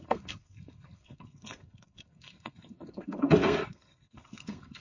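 Knocks and rattles aboard a small fishing boat, over a low rumble. About three and a half seconds in comes one louder noisy burst that lasts under a second.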